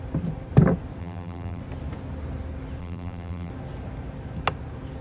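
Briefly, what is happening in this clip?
Knife slicing through a rack of smoked pork ribs on an end-grain wooden cutting board: a short scrape of the blade through the crusted meat.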